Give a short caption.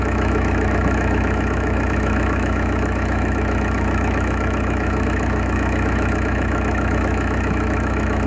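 Old Gardner-Denver portable air compressor running steadily. It is the machine that supplies starting air to a 600 hp Snow gas engine.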